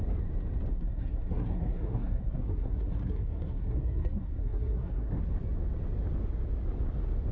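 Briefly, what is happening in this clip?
Loud wind noise on the microphone and low rumble from a camera mounted on the outside of a 4WD driving along dirt tracks.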